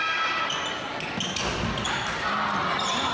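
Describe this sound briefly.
A basketball bouncing on a hardwood gym floor, several sharp thuds, amid spectators' voices.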